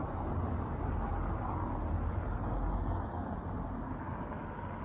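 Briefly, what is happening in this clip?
Passing road traffic.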